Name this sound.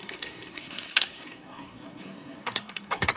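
handling noise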